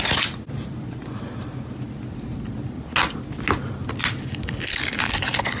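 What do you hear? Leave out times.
Paper half-dollar coin roll wrapper being torn open and crinkled, with a few sharp clicks, in short bursts separated by quiet gaps.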